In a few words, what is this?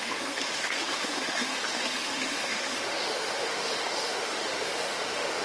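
stream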